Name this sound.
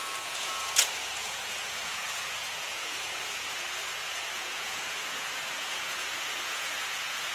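model train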